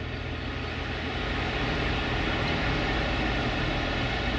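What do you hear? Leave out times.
Diesel train engine idling steadily.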